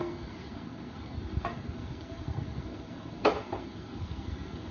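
Ladle stirring thick coconut paste in a kadai over a low sizzle, knocking against the pan three times with a short metallic ring, the loudest knock about halfway through.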